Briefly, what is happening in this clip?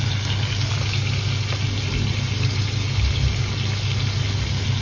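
Crab masala sizzling steadily in the pan over a low hum.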